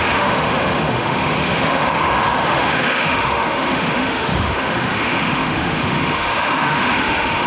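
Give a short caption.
Jet airliner engines running at taxi power, a steady rushing noise that swells and fades slightly. Wind buffets the microphone.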